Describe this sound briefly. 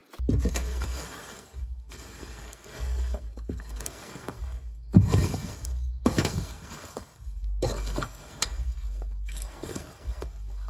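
Small spade scraping and digging through broken bricks and dirt, with scattered sharp knocks of brick on brick and spade.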